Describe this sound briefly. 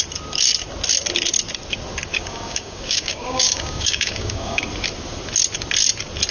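Ratchet wrench on the crankshaft bolt of a GM 5.3-litre V8, clicking in short irregular runs as the crankshaft is turned to bring the timing chain sprockets into line.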